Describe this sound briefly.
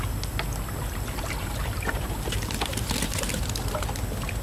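Water sloshing and trickling as young monkeys wade and swim in a shallow pool, with small drips and clicks and a few louder splashes.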